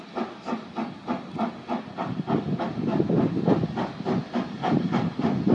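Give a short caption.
Steam exhaust chuffing from Southern Railway S15 class 4-6-0 No. 847 as it approaches under steam.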